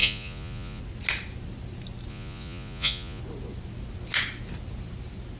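McNees Mac 2 folding knife being flicked open and shut on its freshly tightened pivot with phosphor bronze thick washers: four sharp clicks a second or more apart, the loudest a little over four seconds in. The pivot is still stiff and expected to break in.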